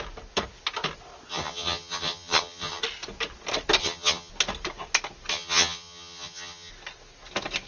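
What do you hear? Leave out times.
Irregular clicks, taps and light clatter of a Dual 1228 turntable's metal mechanism being handled and worked by hand.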